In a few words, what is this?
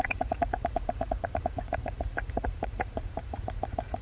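clicking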